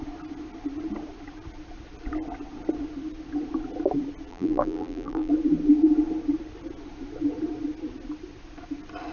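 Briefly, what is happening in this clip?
Muffled underwater sound in a swimming pool picked up by a submerged camera: a steady low hum.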